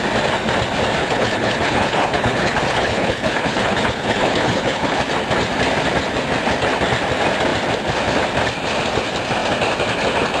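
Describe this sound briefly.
Electric locomotive passing at the head of a freight train of open wagons.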